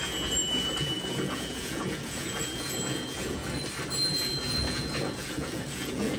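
Hand-milking of a Holstein Friesian cow: streams of milk squirting one after another into a steel pail.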